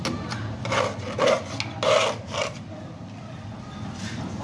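Four short rubbing, scraping strokes in under two seconds, starting about a second in, then a fainter rub near the end, over a low steady hum.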